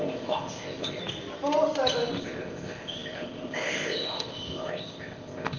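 A celluloid-type table tennis ball clicking a few times as it bounces and is struck on bat and table, under indistinct voices in the hall.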